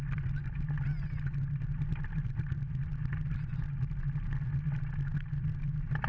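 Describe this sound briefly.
Steady low rumble of a wheeled dog kart rolling over a rough gravel and snow track, heard from a camera mounted on the kart.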